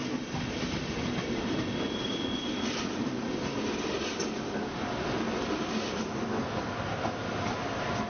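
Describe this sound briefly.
A locomotive-hauled passenger train rolling past close by, its wheels clicking over rail joints and points over a steady rolling noise and a low steady drone.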